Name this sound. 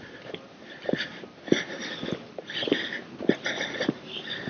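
footsteps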